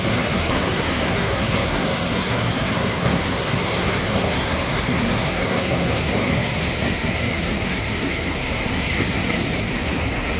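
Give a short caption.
Steady rush of water from a partly frozen waterfall pouring into a rock pool.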